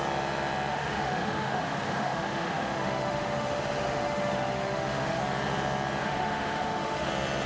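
Paramotor's backpack engine and propeller running steadily in flight, a continuous drone holding one pitch.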